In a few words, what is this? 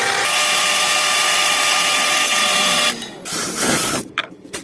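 power tool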